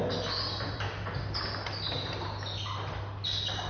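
Table tennis ball being hit and bouncing in play: a string of sharp clicks, about two a second, over a steady low hum.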